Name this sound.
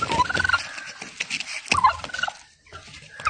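turkey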